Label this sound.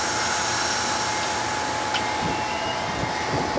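passenger train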